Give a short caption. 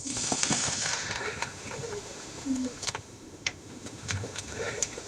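A hit taken on a sub-ohm vape with a 0.26-ohm parallel Clapton coil: a click.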